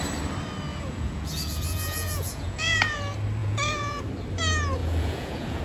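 Tabby cat meowing repeatedly: a run of short calls that fall in pitch, the clearest three about a second apart, over a steady low rumble.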